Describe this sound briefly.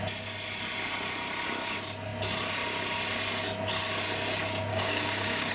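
A gouge cutting a small spindle of pale wood spinning on a wood lathe.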